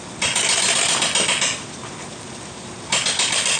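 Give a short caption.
Battery-powered electric gel ball blaster (Orbeez gun) firing on full auto.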